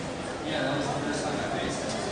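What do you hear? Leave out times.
A voice speaking over a ballpark's public-address system, echoing across the stands.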